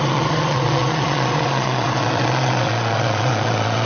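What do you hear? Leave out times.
Farm tractor engine working hard at a steady pace while pulling a weight sled.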